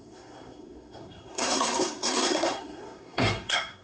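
Ceramic plates clattering and scraping on a kitchen counter: about a second of loud scraping and clinking, then a sharp knock and a smaller click as a plate is picked up.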